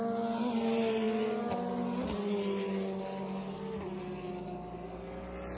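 GT sports racing cars passing one after another at speed, engines running hard. The engine notes hold steady with small shifts in pitch, loudest about half a second in, and build again near the end as another car approaches.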